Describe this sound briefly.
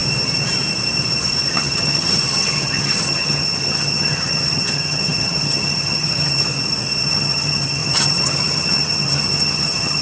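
Insects droning in a continuous, steady high-pitched buzz, with a faint click or two.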